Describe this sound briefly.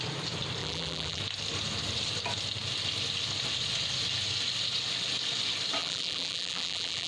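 Sliced onions sizzling steadily as they fry in hot oil and ghee in a nonstick kadai while being stirred with a spatula, with a few light taps of the spatula against the pan.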